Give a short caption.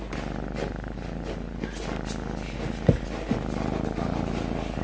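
Kitten purring steadily, held close to the microphone, with three brief knocks over it.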